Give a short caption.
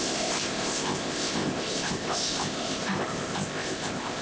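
Steam-hauled passenger train running, heard from one of its carriages: the wheels running on the rails, with the hiss of steam from the ex-GWR 0-6-0 pannier tank locomotive at its head.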